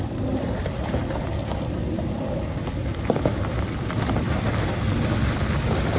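Off-road 4x4 vehicle driving on a dirt trail: a steady low rumble of engine and tyres with gritty road noise and a few sharp knocks, one about three seconds in and another near the end.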